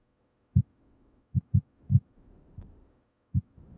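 Five short, faint, low thumps at irregular intervals, with near silence between them.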